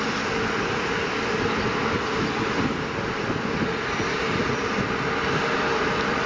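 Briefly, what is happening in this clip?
Electric locomotive hauling a train slowly through the station, its machinery giving a steady hum over the rolling noise.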